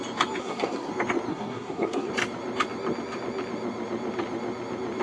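Bosch stand mixer running, mixing a stiff peppermint-patty candy dough: a steady motor hum with irregular light clicks and knocks.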